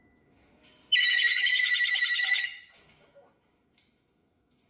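Moluccan cockatoo giving one loud, buzzy call about one and a half seconds in, lasting about a second and a half, with a faint thin tone at the same pitch leading into it.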